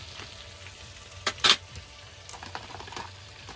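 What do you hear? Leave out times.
Perch pieces frying in oil in a cast-iron skillet, a steady crackling sizzle.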